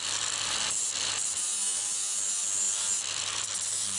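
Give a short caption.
Ferrex 40 V cordless angle grinder running and grinding an old metal hook: a steady motor hum under a loud grinding hiss. The hiss dips briefly several times along the way.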